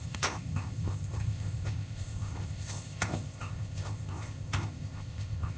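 A spoon stirring and scraping onion-tomato masala frying in oil in a kadai, with a low sizzle under it. The spoon clicks sharply against the pan a few times.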